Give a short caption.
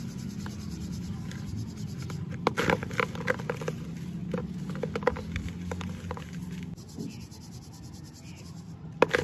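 A pressed block of dry sand being broken and crumbled by hand into loose powder.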